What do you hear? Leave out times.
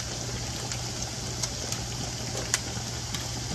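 Filled glass canning jars being lifted out of a water-bath canner with a metal jar lifter: a few sharp clinks of glass and metal over a steady low hum.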